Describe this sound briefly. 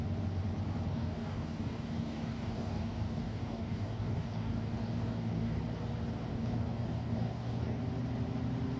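Scania N230UB OmniCity bus's five-cylinder diesel engine running steadily at speed, with road and tyre noise, heard from inside the passenger cabin.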